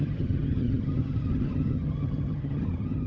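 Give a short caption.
CFMOTO 450MT parallel-twin motorcycle engine running under way on a trail.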